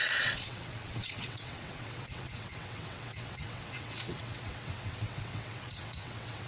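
Artisan Cutlery Ahab folding knife being worked open and shut in the hands, its blade giving sharp metallic clicks in small groups. Between them comes a run of faint, light ticks as the knife is shaken: a loose pocket clip rattling.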